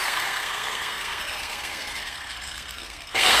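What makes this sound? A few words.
power tool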